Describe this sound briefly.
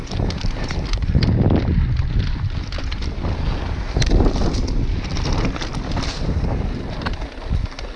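Mountain bike ridden fast over rocky bedrock trail: a steady rush of wind on the microphone, with constant knocks and rattles from the tyres and bike over the rock.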